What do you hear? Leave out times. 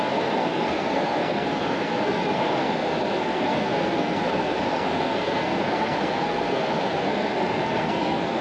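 The Mastallone, an Alpine mountain river, rushing steadily: an even, unbroken rush of flowing water, fullest in its lower and middle range.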